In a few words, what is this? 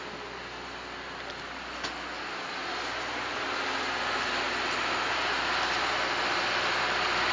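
steam locomotive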